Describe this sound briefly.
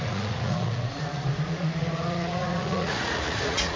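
Suzuki Jimny off-road race car's engine revving hard under load on a dirt climb, its pitch rising and falling again and again with throttle and gear changes.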